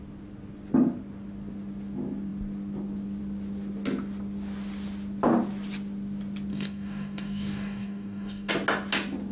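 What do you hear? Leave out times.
A marker writing on a whiteboard, with a few sharp taps and knocks.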